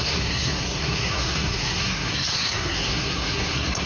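A few faint, short clicks and taps from gearbox parts, a steel spur gear among them, being handled, over a low, steady background hum.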